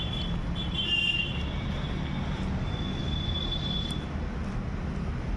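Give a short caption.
Street traffic: a steady low rumble of passing vehicles.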